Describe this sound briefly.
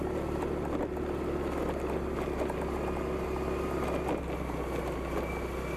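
Motorcycle engine running under way over a rough, muddy road, its pitch rising and falling as the throttle changes, with scattered knocks and rattles from bumps.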